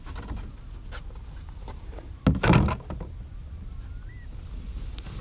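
A single dull thump lasting about half a second, around two and a half seconds in. A faint short chirp that rises then falls comes near the end.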